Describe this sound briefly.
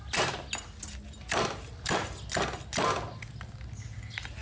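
Heavy cleaver chopping raw meat and bone on a thick wooden chopping block.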